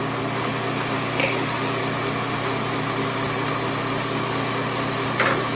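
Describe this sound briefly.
A steady low mechanical hum, with a few faint clicks and rustles over it.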